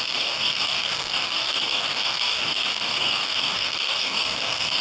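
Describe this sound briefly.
Thin waterfall spilling off a rock overhang and splashing below, a steady rush of falling water.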